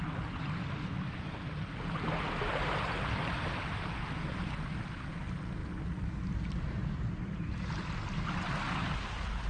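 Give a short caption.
Footsteps and kayak trolley wheels crunching over a shingle beach, with birds calling over them.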